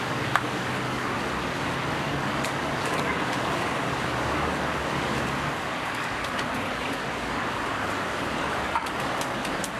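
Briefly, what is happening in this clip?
Food frying in oil in a large pilaf cauldron: a steady sizzle with scattered crackles and pops.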